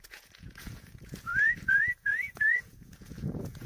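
A person whistling four short rising notes in quick succession, about one and a half seconds in, with a low rustle underneath.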